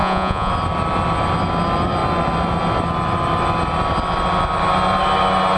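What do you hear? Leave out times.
DJI Phantom quadcopter's four propellers and electric motors whining steadily in flight, close up from a camera mounted on the drone. The pitch wavers and shifts as the throttle changes while it manoeuvres and climbs.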